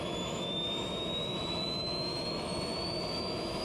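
The small jet turbine engine of an RC land-speed car running at the start line: a steady rushing hiss with a thin whine that climbs slowly in pitch as the turbine speeds up.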